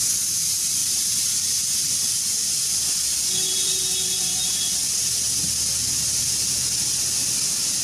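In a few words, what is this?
recording hiss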